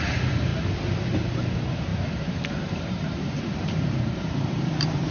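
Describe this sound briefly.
Motor vehicle engine running close by in street traffic.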